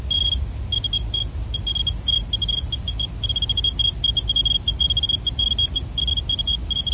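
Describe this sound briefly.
Radex RD1008 Geiger counter beeping rapidly at random intervals, short high beeps that often run together into longer stretches: a high count rate from strongly radioactive samples, uranium ore and uranium glass, about a metre away.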